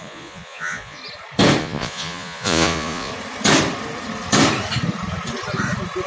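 A backhoe loader loading earth and stones into a steel tractor trolley: four sharp bangs about a second apart, with lighter knocks after, over a low diesel engine rumble.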